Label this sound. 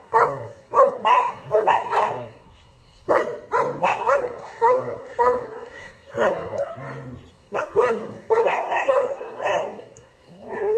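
dog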